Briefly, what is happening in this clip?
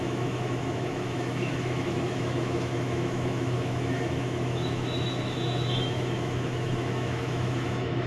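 Steady low hum and whoosh of a running fan or motor, unchanging throughout.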